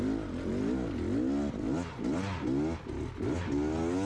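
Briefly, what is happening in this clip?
Off-road trail motorbike engine under load on a rocky climb, its pitch rising and falling with the throttle.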